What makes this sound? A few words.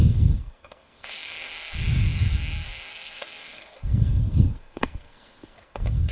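electric screwdriver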